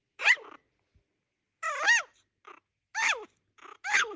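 Pomeranian puppy giving short, high yelping barks, about five of them spaced roughly a second apart, each dropping in pitch.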